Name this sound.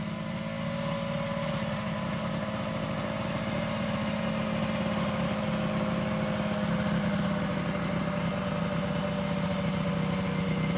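snowmobile engine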